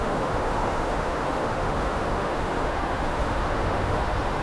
Woodcote, UK - Greenmore Ponds 10.30pm
The wind blowing through the birch woodland, distant train, plane and traffic noise predominate. Less obvious is the constant high pitch popping sound of bubbles on the surface of the pond. The occasional quacking of a duck, creaking of trees in the breeze and train whistle from the mainline down the hill in Goring and Pangbourne can also be heard. A car from Long Toll turns into Greenmore at the end of the recording. Tech notes: spaced pair of Sennheiser 8020s at head height recorded onto SD788T with no post-pro.
Reading, UK, 9 April, 10:30